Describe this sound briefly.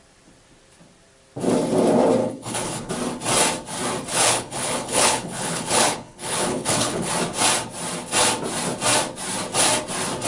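Disston D-8 eight-point crosscut handsaw cutting across a 6x4 timber beam, starting the guide cut.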